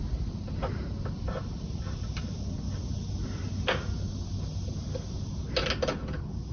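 Small metal clicks and taps as a grounding lug and its bolt are handled and fitted against a galvanized steel post, with one sharp click about halfway through and a few more near the end. Behind them runs a steady high-pitched insect drone.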